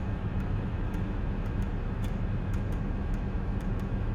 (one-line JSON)
{"title": "University of the Witwatersrand, Johannesburg, South Africa - Substation", "date": "2014-06-21 06:18:00", "description": "Early morning recording at Wits University, Substation.", "latitude": "-26.19", "longitude": "28.03", "altitude": "1758", "timezone": "Africa/Johannesburg"}